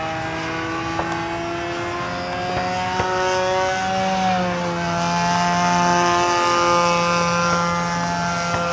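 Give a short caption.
26 cc two-stroke engine of a large radio-control model airplane throttling up for the takeoff run.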